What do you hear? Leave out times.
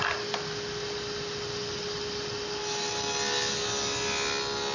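Table saw fitted with a stacked dado blade cutting grooves in wooden strips.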